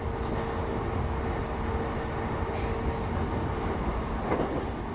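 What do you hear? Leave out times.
Interior running noise of a JR East E233 series 6000-subseries electric commuter train at steady speed: wheels rumbling on the rails with a steady hum and a few faint clicks.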